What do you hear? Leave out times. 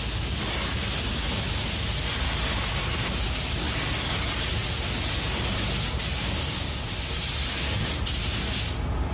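Air-powered gravity-feed paint spray gun hissing steadily as it lays on a coat of paint.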